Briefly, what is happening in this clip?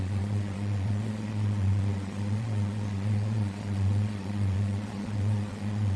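A steady low hum that swells and dips gently, with a fainter higher hum above it.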